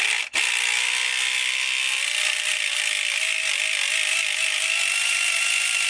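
A power ratchet backing out a power steering pump mounting bolt. A few short blips of the trigger come first, then it runs continuously for about seven seconds with a steady hiss and a whine that rises slightly.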